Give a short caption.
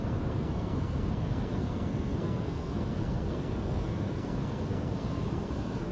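Rough sea surf washing in a steady, dense rush, with wind buffeting the microphone.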